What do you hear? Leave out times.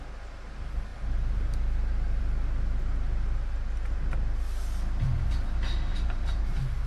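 Steady low rumble with an even hiss inside a car cabin.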